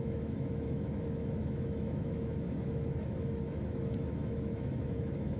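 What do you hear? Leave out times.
Airbus A321neo cabin noise in flight on the descent to land: a steady rush of engine and airflow with a constant hum running through it.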